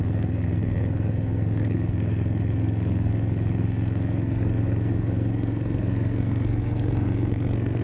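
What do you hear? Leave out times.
2012 Victory Vegas 8-Ball's V-twin engine running steadily at cruising speed.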